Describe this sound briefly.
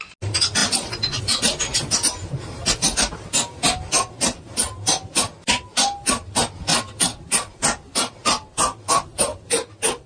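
Hammer blows on metal.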